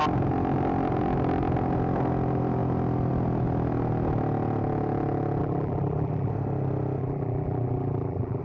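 Motorcycle engine running steadily under way, its pitch easing down a little about halfway through, with a single sharp click right at the start.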